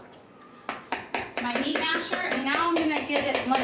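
Quick, regular clicks of a utensil knocking against a stainless steel stand-mixer bowl, about four a second, starting about a second in, with a woman's voice sounding over them without clear words.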